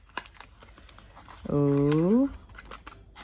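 A cardboard advent calendar door being pried open and a small foil-covered box pulled out: a couple of sharp paper snaps near the start, then faint handling of the card. A short drawn-out "oh" about one and a half seconds in.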